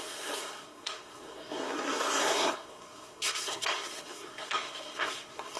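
A sheet of paper being folded and creased by hand on a tabletop: fingers slide and rub along the fold, then it gives several sharp crackles as the sheet is lifted and bent.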